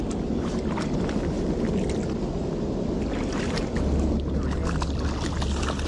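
Steady rush of river water below a dam spillway, with scattered small splashes and clicks near the water's edge. A deeper low rumble comes in about three and a half seconds in.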